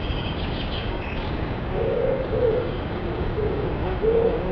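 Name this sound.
pigeon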